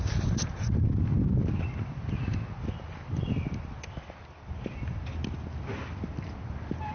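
Footsteps of a person walking on pavement, with irregular low rumbling on the microphone that is loudest about half a second in.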